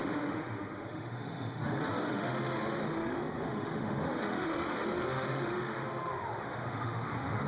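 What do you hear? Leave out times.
Monster truck engines revving hard again and again.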